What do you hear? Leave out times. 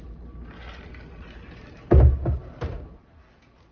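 Iced tea poured from a glass pitcher full of ice into two ice-filled stemmed glasses, one glass after the other with a short pause between.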